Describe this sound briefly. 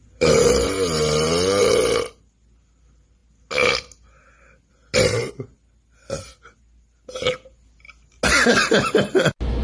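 A man burping.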